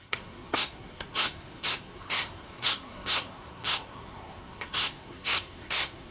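Aerosol can of vegetable-oil cooking spray spraying into paper cupcake liners in a muffin tin: about a dozen short hissing squirts, roughly two a second, one per cup, with a brief pause near the middle.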